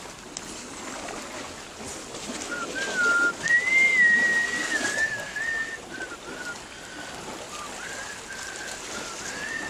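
A person whistling a slow, wavering tune, starting about two and a half seconds in, with a long held note near the middle and short phrases after it, over a steady background hiss. A brief louder rustle and a sharp click come around three and a half seconds in.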